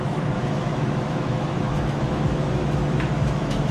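Steady hum of an electric floor fan running, with a few light clicks and taps about three seconds in.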